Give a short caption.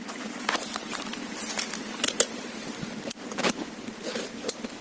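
Footsteps crunching on dry fallen palm fronds and leaf litter: irregular crackles and snaps over a steady background hiss.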